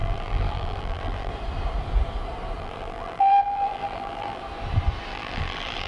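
Great Western steam locomotive whistle giving one short, sharp, loud blast about halfway through, its tone trailing off briefly, over a steady background rumble.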